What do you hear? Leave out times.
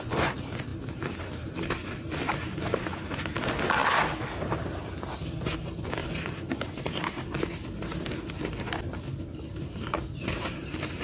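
Hands crushing and crumbling lumps of dry, crunchy mud dirt: irregular crunches and crackles of breaking clods and trickling grains.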